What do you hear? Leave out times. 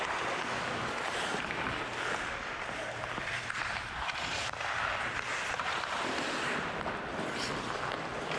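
Hockey skate blades scraping and carving on rink ice, with scattered sharp knocks of sticks and puck throughout. A low steady hum comes and goes underneath.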